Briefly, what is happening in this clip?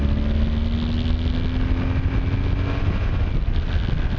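A road vehicle's engine running at speed, under heavy wind rush and buffeting on the microphone.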